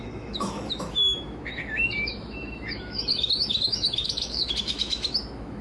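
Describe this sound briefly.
Caged finch singing.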